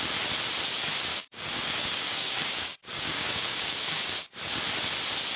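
Aluminium stovetop pressure cooker whistling: steam hisses in a high-pitched blast through the weight valve as the cooker reaches full pressure and vents. Four whistles come one after another, each about a second and a half long and each stopping abruptly. These counted whistles mark the dal and chayote cooking through.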